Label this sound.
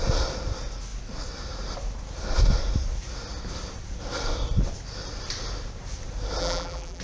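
breathing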